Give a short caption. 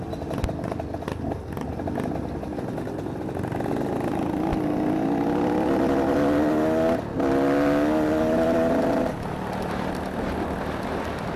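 Trail-bike motorcycle engine accelerating in three spells, its pitch climbing each time, with a brief cut in the sound during the last one as it shifts gear.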